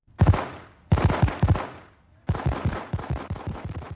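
Fireworks going off: three bursts of rapid crackling pops, each dying away before the next.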